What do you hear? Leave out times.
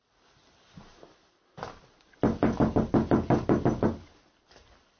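Rapid knocking: one sharp knock.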